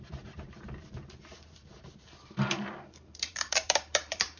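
Soft paper rustling, then, from about three and a half seconds in, a fast run of sharp crackling snaps as a strip of clear adhesive tape is pulled off its roll.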